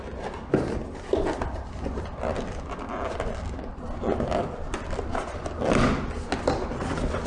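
Cardboard box being handled and opened by hand: rustling and scraping of the cardboard with a few sharp knocks and taps, the loudest about five and a half seconds in.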